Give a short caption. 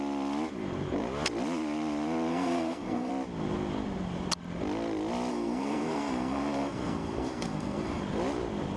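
Dirt bike engine being ridden hard, revving up and down over and over as the throttle is worked through the turns.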